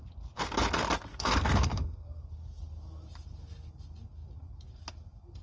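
Two loud rustling swishes back to back about a second in, tissues being pulled from a box, followed by a few faint small clicks.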